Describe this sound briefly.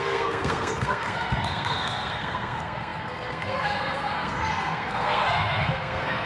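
Indoor volleyball rally in a large, echoing hall: the ball is struck several times.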